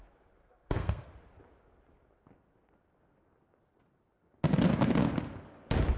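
Aerial firework shells bursting: a loud bang about half a second in, a faint pop a little later, then a rapid cluster of bangs near the end and one more bang a second after, each trailing off in a rolling rumble.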